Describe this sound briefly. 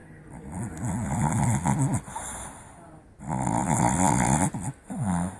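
Boston Terrier puppy snoring in its sleep.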